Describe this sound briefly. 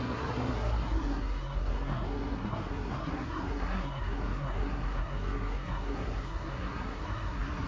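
Road traffic on a busy city street: cars and a city bus running past, a steady rumble of engines and tyres.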